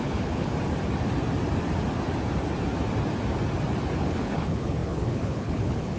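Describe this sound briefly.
Steady rushing of running water from a mountain stream, a noise with no tones in it that shifts abruptly in level and tone several times.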